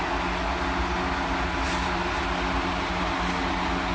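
Steady mechanical hum made of several low steady tones under an even hiss.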